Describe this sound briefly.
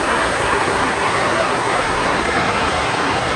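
Steady, unbroken rush of a flowing river.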